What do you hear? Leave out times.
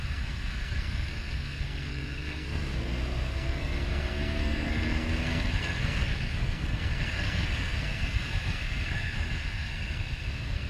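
A BMW R1200GS Adventure's boxer-twin engine heard from the rider's seat under heavy wind noise on the microphone.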